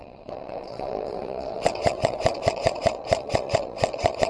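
Airsoft gun fired in rapid semi-automatic, a quick string of about fourteen sharp cracks at roughly five shots a second, starting nearly two seconds in.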